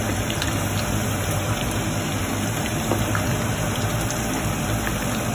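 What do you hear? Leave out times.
Chicken vadai deep-frying in hot oil: a steady sizzle and bubbling, with a few faint clicks of the slotted spoon turning and lifting the patties.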